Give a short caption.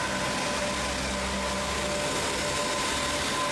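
Pair of Freightliner Class 86 25 kV AC electric locomotives approaching and drawing alongside with a freight train, their motors and blowers giving a steady hum and whine that grows louder.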